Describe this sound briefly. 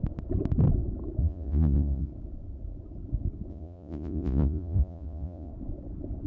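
Muffled underwater noise recorded through a camera underwater: water rushing and rumbling, with scattered sharp clicks.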